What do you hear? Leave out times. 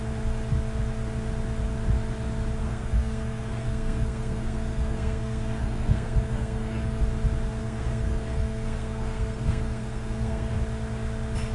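Steady hum with several fixed tones, over irregular low thuds and rumble.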